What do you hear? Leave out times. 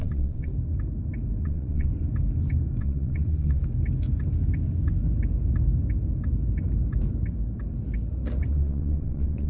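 Steady low rumble of a car's engine and tyres heard from inside the cabin while it drives at low speed.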